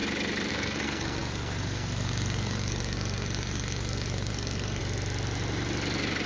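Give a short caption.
Hanomag-Henschel F45's non-turbo 2.8-litre four-cylinder diesel idling, just caught after a hard cold start that needed long glow-plug preheating.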